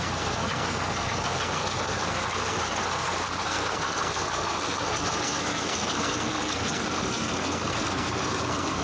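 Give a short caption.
New Holland 480 tractor's diesel engine running steadily at working speed while its mounted reaper cuts standing wheat.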